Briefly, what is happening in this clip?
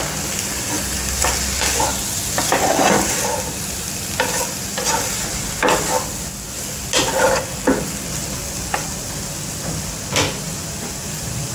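Boiled macaroni and chopped vegetables sizzling in hot oil in a pan while a spatula stirs and tosses them, with frequent sharp knocks and scrapes of the spatula against the pan.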